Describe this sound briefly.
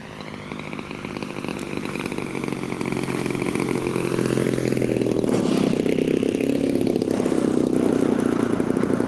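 Radio-controlled model airplane's engine. Its pitch glides up and down as the plane comes in to land.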